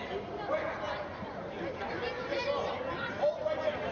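Many overlapping voices chattering and calling out, with no single clear speaker, echoing in a large indoor sports dome; one voice rises louder about three and a half seconds in.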